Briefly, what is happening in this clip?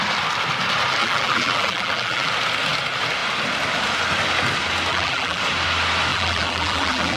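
Sound-fitted model diesel trains running on a DCC model railway layout: a steady rush of engine sound from the models' on-board speakers along with wheel noise on the track.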